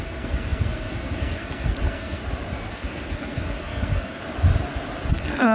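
Top-loading washing machine running on its dry (spin) cycle, giving a low, uneven rumble.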